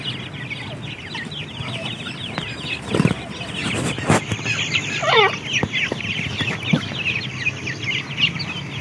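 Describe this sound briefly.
A brood of francolin chicks peeping continuously, a dense chatter of short high cheeps. Now and then a longer call slides down in pitch.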